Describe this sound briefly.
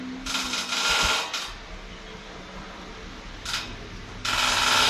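A small electric motor whirring with a hiss and a steady whine in three bursts.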